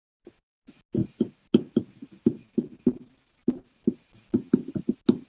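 Stylus tapping and ticking on an iPad's glass screen while handwriting: a quick, uneven run of faint taps starting about a second in.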